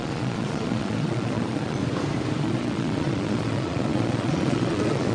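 Steady low rumble of a motor vehicle's engine running, with no sharp changes.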